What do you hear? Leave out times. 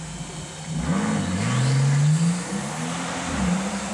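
Brabus G800 (Mercedes-AMG G65) twin-turbo V12 accelerating away through the gears.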